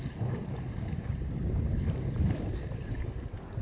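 Wind buffeting the microphone in a steady low rumble, with choppy water sloshing and lapping close around a person wading.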